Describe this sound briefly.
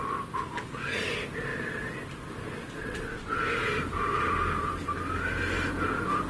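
A bristle brush dabbing and scrubbing acrylic paint onto gesso-primed paper. It opens with a quick run of light taps.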